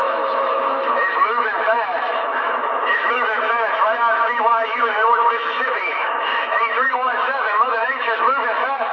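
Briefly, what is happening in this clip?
Galaxy DX 959 CB radio receiving a busy channel 28: garbled, overlapping voices from several stations talking over each other, with whistles and squeals mixed in, in thin band-limited radio audio.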